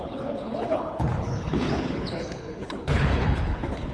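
Echoing voices of players calling out in a large sports hall, with a football thudding on the hard indoor floor. About three seconds in comes a sudden loud impact.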